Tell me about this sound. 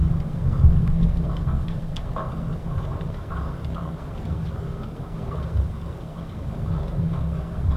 Soundscapes > Nature
Light rain recorded early in the morning at 5am. Rain is falling on the balcony, which is metallic and produces some interesting sound variations Recorded with Tascam Portacapture X6